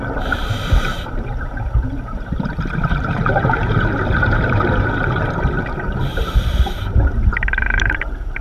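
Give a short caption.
Scuba diver breathing through a regulator, heard underwater.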